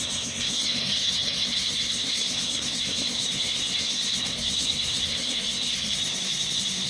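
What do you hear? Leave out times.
Cicada calling.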